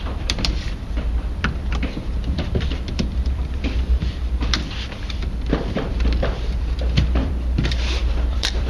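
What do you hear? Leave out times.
Clicks and taps of hands working plastic pipe fittings and clips onto a hot tub circulation pump.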